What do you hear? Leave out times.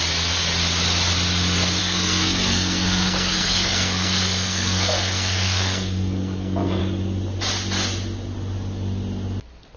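Air spray gun hissing as it sprays a thin black guide coat over primer on motorcycle plastic parts.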